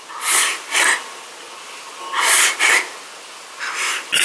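Seed beads hissing as they slide around the spinning wooden bowl of a Beadalon Spin-N-Bead Junior bead spinner, in short rushes that come in pairs about every one and a half seconds.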